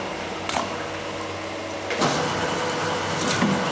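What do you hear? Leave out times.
Cretel 460 fish skinning machine running with a steady motor hum.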